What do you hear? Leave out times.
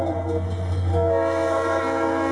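Approaching NECR freight train's diesel locomotive sounding its air horn in three long blasts.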